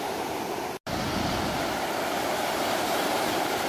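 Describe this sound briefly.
Small waves washing in over a flat sandy beach, a steady rushing surf.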